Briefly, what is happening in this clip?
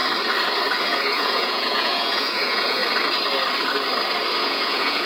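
Handheld MAP-gas torch (Bernzomatic) burning steadily, its flame a continuous even hiss, while copper refrigerator tubing at the filter dryer is brazed.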